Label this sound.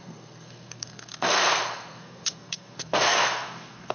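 pistol magazine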